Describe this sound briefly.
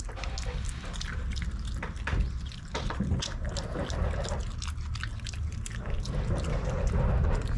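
A Shiba Inu chewing a Honekko dog chew: irregular wet clicks and crunches of its mouth, over a steady low rumble.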